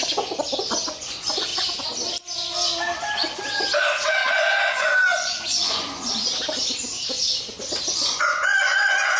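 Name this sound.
rooster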